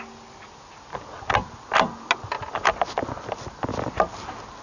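The bolt of a CZ 457 .22 rimfire rifle worked by hand after a shot: a run of sharp metallic clicks and clacks over about three seconds as the bolt is lifted, drawn back to eject the spent case, pushed forward and closed, the loudest clacks about one and a half seconds in, at two seconds and just past four seconds.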